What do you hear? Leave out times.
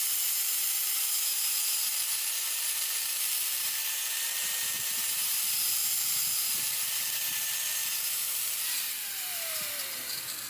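Electric angle grinder with a blue abrasive disc running against a rusty steel sprocket: a steady motor whine over a grinding hiss.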